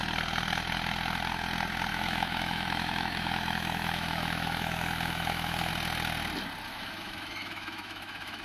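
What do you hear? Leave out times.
Tractor diesel engine running steadily under load while hauling a trailer full of mud.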